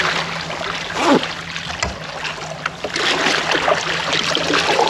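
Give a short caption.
Sea kayak paddle strokes: blades dipping and pulling through the water with splashing, and water dripping and trickling off the paddle between strokes.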